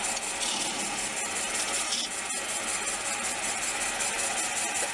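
Wood lathe cutting the inside of a spinning wooden bowl with a scraper tool made from a drill bit: a steady hissing scrape of shavings peeling off over the hum of the lathe's 370 W motor.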